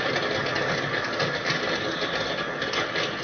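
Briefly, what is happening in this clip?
Fireworks display.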